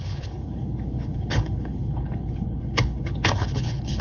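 Scissors cutting into a small package, giving four short, sharp snips spread out over a few seconds.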